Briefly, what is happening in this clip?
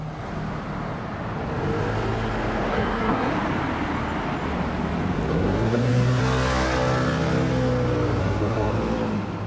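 Lamborghini Urus twin-turbo V8 engines accelerating in street traffic.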